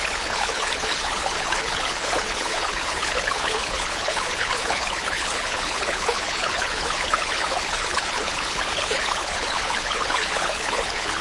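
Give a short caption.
Stream running steadily, a continuous babble of flowing water with small splashes and trickles.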